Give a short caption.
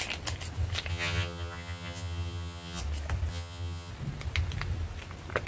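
Slime being squeezed from a plastic piping bag.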